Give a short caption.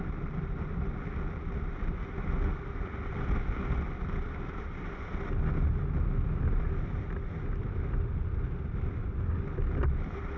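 Wind rushing over a helmet-mounted camera on a moving Yamaha MT-09 motorcycle, with its inline-three engine running steadily underneath.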